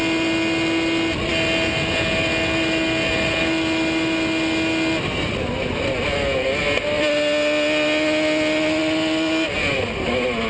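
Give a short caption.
Onboard sound of a Formula Gloria single-seater race car's engine running hard at high revs, with wind rush over the open cockpit.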